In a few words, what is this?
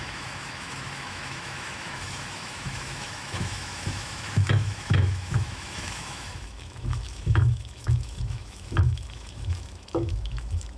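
simmering stew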